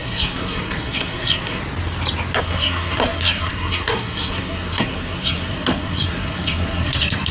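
Scattered light clicks and clinks from metal tongs and a wire-mesh strainer as boiled broccoli is scooped out of a pan of hot water, over a low steady hum.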